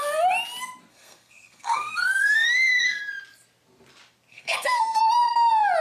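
A young girl's high-pitched, drawn-out squeals of excitement, three in a row: the first rising, the second rising higher and then falling, the last held and then sliding down.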